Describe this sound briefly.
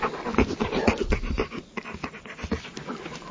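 Large dog panting rapidly with its mouth open, worn out from exertion on a hill walk.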